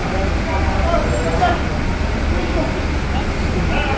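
Steady low engine rumble in a ferry's enclosed vehicle deck, with indistinct voices talking in the background.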